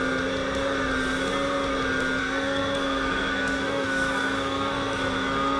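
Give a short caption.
Snowmobile engine running steadily under throttle while the sled travels through deep powder, its pitch wavering slightly up and down with the throttle.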